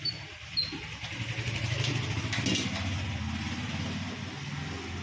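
An engine or motor running steadily, its low hum swelling toward the middle and easing off near the end, with a sharp click near the end.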